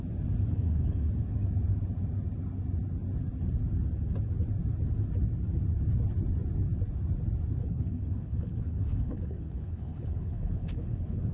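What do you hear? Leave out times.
Tipper truck's diesel engine running under way with tyre and road noise, a steady low rumble, and a few sharp clicks or rattles.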